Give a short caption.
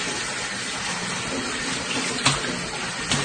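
Shower running in a tiled shower stall, a steady hiss of spraying water with a few sharp knocks.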